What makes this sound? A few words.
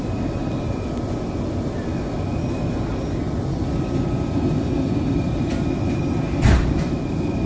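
metro train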